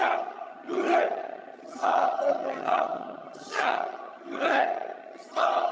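A large protest crowd chanting a slogan in unison, a shouted phrase about once a second. It is heard through a phone recording, thin and without bass.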